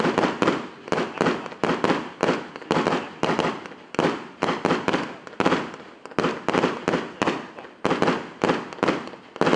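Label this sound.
fireworks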